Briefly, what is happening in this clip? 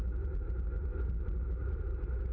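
Wind rushing over the microphone of a camera mounted on a road bike descending fast on asphalt: a loud, steady, deep rumble that never lets up.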